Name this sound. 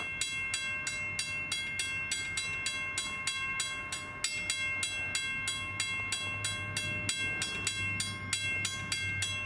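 crossing bell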